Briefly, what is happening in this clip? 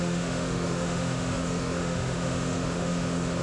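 Outboard motor on a small aluminium fishing boat running at planing speed: a steady engine drone under the rush of water from the wake.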